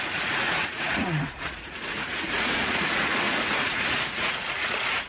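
Rustling of packing material being pulled from a parcel by hand: a steady, dense crackle of small rustles.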